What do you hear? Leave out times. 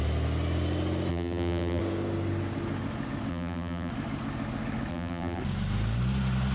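Car engines at low revs as cars drive slowly past.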